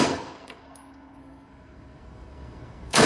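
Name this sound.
pistol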